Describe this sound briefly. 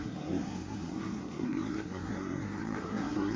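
Honda CRF450R dirt bike's single-cylinder four-stroke engine running under load in sand, its revs rising and falling continuously with the throttle.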